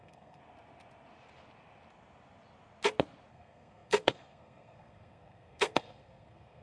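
Bowtech Carbon Icon compound bow shooting arrows three times, about a second or two apart, each shot a sharp double crack.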